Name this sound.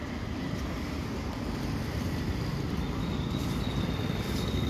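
cleaver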